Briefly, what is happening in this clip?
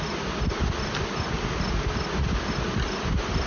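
Many honeybees buzzing in flight around opened hives.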